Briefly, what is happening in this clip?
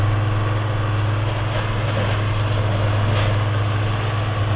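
Diesel engine of a small on-track railroad maintenance-of-way machine idling.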